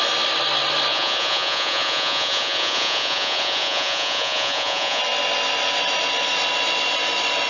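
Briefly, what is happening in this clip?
DeWalt sliding compound miter saw running and cutting through a 3x6 timber brace, trimming it back toward a marked line.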